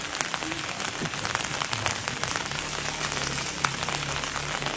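Light rain falling on an umbrella overhead, a steady hiss dotted with many small sharp drop taps. A low steady hum comes in about two seconds in.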